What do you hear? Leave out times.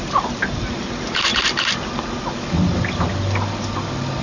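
Camera shutter clicks.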